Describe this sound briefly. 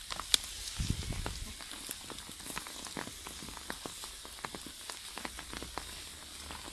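Light rain pattering steadily on grass and leaves, with many scattered sharp ticks.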